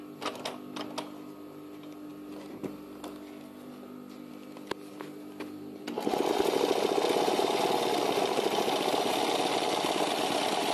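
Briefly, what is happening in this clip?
Sewing machine running at speed for free-hand hoop embroidery, filling the design with satin stitches.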